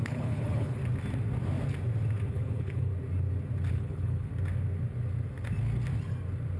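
T-72 tank's V12 diesel engine running steadily, heard from on top of the turret as a loud, even low drone, with faint sharp cracks now and then.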